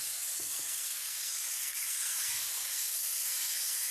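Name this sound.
frying pan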